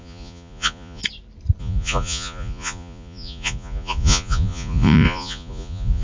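A person chewing food close to the microphone: irregular mouth clicks and short bursts of chewing noise, the loudest about four and a half seconds in.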